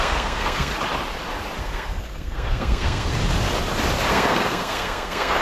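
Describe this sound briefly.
Wind buffeting the microphone on a fast ski descent, with skis hissing and scraping over chopped-up snow in swells that rise and fade with each turn.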